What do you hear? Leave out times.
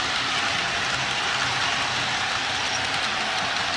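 HO-scale model train running around a looped track, its wheels and motor giving a steady rolling hiss.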